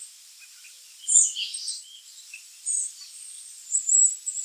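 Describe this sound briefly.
Small songbirds calling at a feeder: a busy, irregular run of short, high chirps and twitters.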